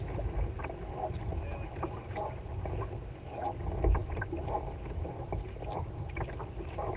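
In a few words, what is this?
kayak paddling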